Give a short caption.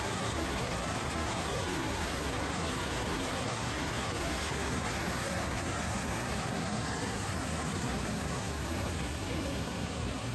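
Alpine mountain torrent rushing steadily, with water pouring over a concrete weir.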